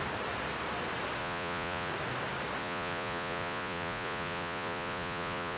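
Steady, even rushing hiss with no breaks or distinct knocks.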